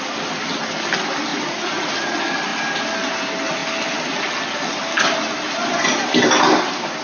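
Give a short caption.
Kitchen handling noise with scattered light clicks.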